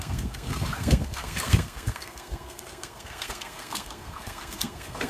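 Puppies wading in a shallow plastic kiddie pool, water splashing and sloshing in irregular bursts, heavier in the first two seconds and lighter after.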